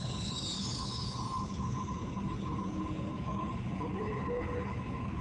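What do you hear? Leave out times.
Double-deck electric suburban train moving along the platform, with a steady rumble and a steady whine.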